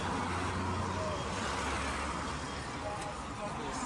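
Road traffic with cars passing close by, a low engine rumble and tyre noise that swells in the first second and then eases off.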